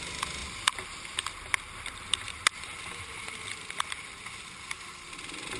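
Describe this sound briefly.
Kart engine running from the driver's seat, its pitch rising under throttle and falling back when lifting for corners.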